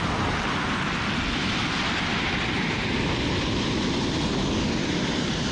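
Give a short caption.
Stormy sea surf breaking and washing up a pebble beach.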